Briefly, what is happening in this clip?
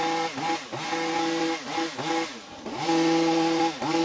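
A power tool's motor running with a steady whine.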